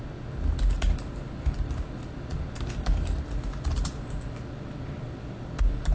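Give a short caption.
Computer keyboard typing, in irregular runs of keystrokes with short pauses between.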